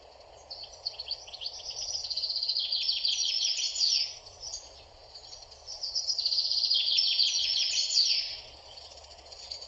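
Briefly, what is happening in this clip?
Small birds singing.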